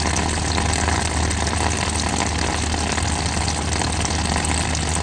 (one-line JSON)
{"title": "Grand Glaize Creek, Valley Park, Missouri, USA - Drainage Pipe", "date": "2020-12-20 14:56:00", "description": "Drainage Pipe Study. Large steel drainage pipe running through the embankment of Grand Glaize Creek. A rivulet of water is emptying out of pipe and falling about 2 feet onto a creek bed of rocks and leaves. 0-30: narrow MS stereo recording. 30-1:00: narrow MS stereo and hydrophone in pipe. 1:00-1:30: hydrophone alone. 1:30-2:00 stereo contact mics attached to pipe on either side of rivulet", "latitude": "38.56", "longitude": "-90.46", "altitude": "120", "timezone": "America/Chicago"}